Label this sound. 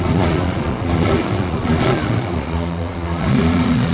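monster truck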